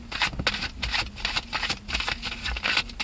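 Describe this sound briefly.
A deck of tarot cards being shuffled by hand.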